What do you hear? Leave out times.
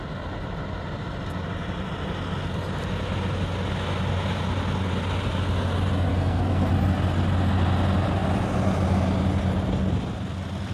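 ST48 diesel locomotive hauling a freight train, its engine hum and the rumble of the train growing steadily louder as it approaches.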